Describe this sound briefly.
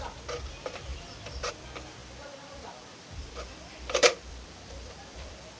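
Scissors snipping through the thin plastic wall of a soda bottle.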